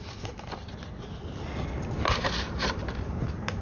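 Floral washi tape pulled off its roll and laid along the edge of a paper page, with faint paper rustles and light ticks and one sharp click a little over two seconds in.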